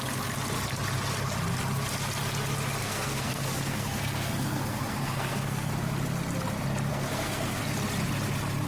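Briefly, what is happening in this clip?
Small fishing boat's engine running steadily under way, with water rushing and splashing along the hull.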